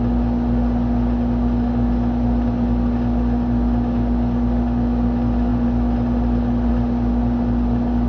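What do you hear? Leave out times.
A steady, unchanging hum with one strong low tone over a faint hiss, like a running motor or an electrical appliance.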